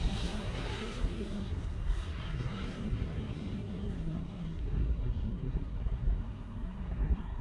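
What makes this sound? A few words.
construction machinery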